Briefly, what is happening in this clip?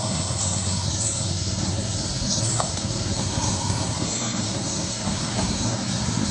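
Outdoor ambience: a steady low motor rumble with short, high bird chirps scattered through it.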